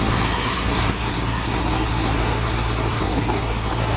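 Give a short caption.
Mahindra Arjun Novo 605 DI-MS tractor's four-cylinder diesel engine running steadily under load as it pulls a rotary implement through wet mud. The sound shifts abruptly a few times.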